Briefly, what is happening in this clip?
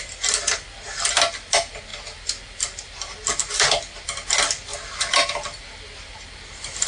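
Irregular light metallic clicks of a domestic knitting machine's latch needles being pushed and moved by hand along the needle bed, some coming in quick pairs or small clusters.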